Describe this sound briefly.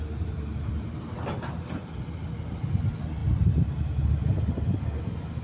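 Diesel engines of a Kobelco hydraulic excavator and dump trucks running, with a steady low rumble and a thin steady whine.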